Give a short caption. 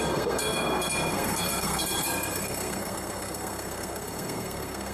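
Bell of AŽD 71 level-crossing warning signals ringing in rapid, steady strikes while a passenger train passes.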